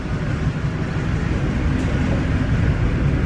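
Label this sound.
locomotive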